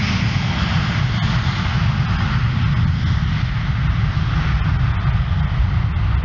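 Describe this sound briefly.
Boeing 737 twin jet engines at takeoff power during the takeoff roll: a loud, steady rumble with high whining tones that swells as the jet rolls past, through to lift-off.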